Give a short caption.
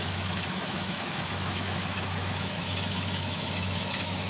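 Kubota DC-70 rice combine harvester's diesel engine running steadily under load as it cuts standing rice, growing slowly louder as the machine comes closer.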